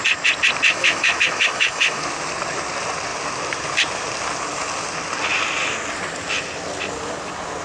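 An animal calling in a rapid, evenly spaced series of high-pitched notes, about five a second, stopping about two seconds in; after that a steady faint outdoor hiss with a single click near the middle.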